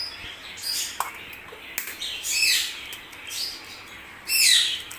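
A bird chirping over and over, each chirp a quick whistle falling in pitch, repeated every half second to a second.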